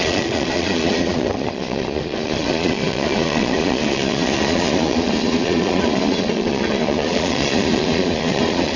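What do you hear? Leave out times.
Freight cars of a mixed freight train (covered hoppers, boxcars and flatcars) rolling past close by: a steady, loud noise of steel wheels on the rails and rattling cars.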